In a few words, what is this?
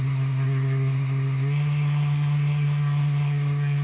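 RC airplane motor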